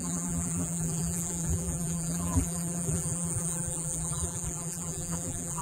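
A steady, high-pitched chorus of insects shrilling in a rice paddy, with a low rumble underneath.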